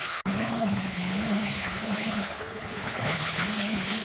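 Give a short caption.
Enduro dirt-bike engines revving hard, the pitch rising and falling quickly as the throttle is worked on a steep, loose dirt climb.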